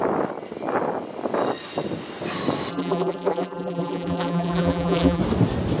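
Passenger train running over the track, its wheels clattering over the rails, with brief high-pitched wheel squeals about one and a half to two and a half seconds in.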